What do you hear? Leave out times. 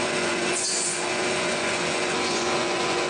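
CNC lathe running as it turns a steel step drill bit.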